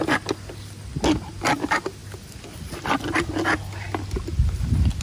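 Hand float (dental rasp) filing a horse's teeth: a string of short, rough rasping strokes in small irregular groups. The float is reducing sharp edges on the teeth to make the horse comfortable.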